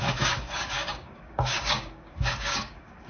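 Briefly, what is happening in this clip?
Kitchen knife cutting pork belly into chunks on a cutting board.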